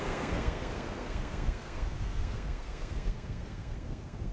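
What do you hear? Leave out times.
Ocean surf washing on the beach under heavy wind buffeting the microphone.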